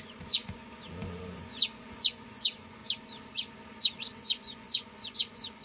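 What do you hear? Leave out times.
Newly hatched chicken chicks peeping.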